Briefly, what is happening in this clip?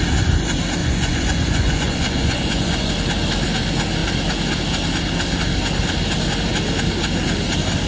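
Tractor engine running steadily, powering a Gallignani bale wrapper as it turns a round bale of grass and wraps it in plastic stretch film for silage, with a steady hiss over it.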